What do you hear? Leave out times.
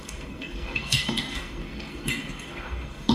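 A metal fork clinking and scraping on a ceramic plate while eating, with wet chewing sounds in between.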